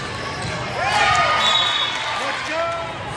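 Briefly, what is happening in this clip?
Indoor volleyball rally: sharp hits of the ball among players' shouts and spectator chatter, echoing in a large hall.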